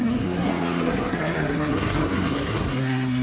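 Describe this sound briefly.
Supermarine Spitfire Mk XVI's Packard Merlin V12 engine running at display power in flight.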